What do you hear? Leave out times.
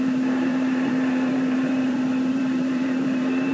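A steady low electrical hum at one unchanging pitch, over faint room noise.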